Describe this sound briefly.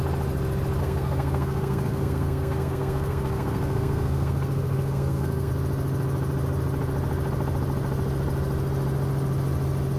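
Robinson R44 helicopter heard from inside the cabin: the loud, steady drone of its six-cylinder piston engine and rotor, with a deep hum beneath.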